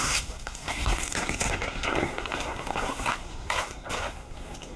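Protective plastic film being peeled off the adhesive of a diamond painting canvas, crinkling and crackling in short bursts. It is densest at the start, turns sporadic, and eases off near the end.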